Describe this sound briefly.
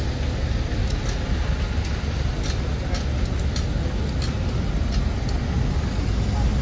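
Steady low outdoor rumble.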